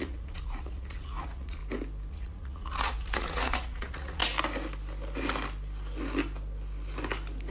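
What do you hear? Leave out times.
Ice being bitten and chewed close to the microphone: crisp, crackly crunches over a steady low hum.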